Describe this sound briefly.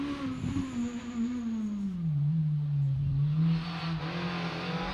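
Rally cars on a tarmac stage at full throttle, one pass after another, each engine revving up hard and dropping at each gear change.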